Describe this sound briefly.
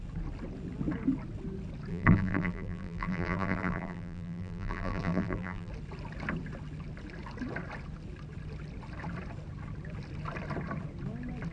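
Racing canoe paddle strokes.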